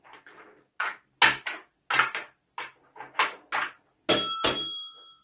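Plastic cups clacking as they are quickly picked up and stacked on a tabletop, then a tap bell struck twice in quick succession near the end, the second ring fading out.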